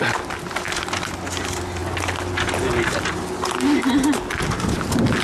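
Indistinct background voices with scattered sharp clicks and knocks, over a steady low hum.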